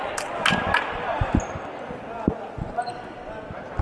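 A few dull thuds of dodgeballs bouncing on a hardwood gym floor, the loudest one about two and a half seconds in, with some sharp clicks in the first second.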